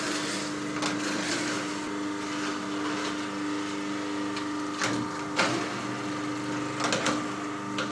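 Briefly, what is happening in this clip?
Champion 2000+ juicer with its wheatgrass attachment running with a steady motor hum while leafy greens are fed in and crushed, giving irregular crackles and snaps.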